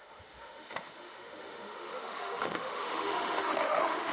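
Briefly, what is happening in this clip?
Skateboard wheels rolling on concrete and asphalt, punctuated by many sharp cracks of the board's tail popping and the board slapping down on landings.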